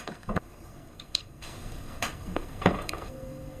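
Large pliers crimping a metal ring lug onto a battery cable: a few separate clicks and creaks of metal as the jaws are squeezed and repositioned on the lug.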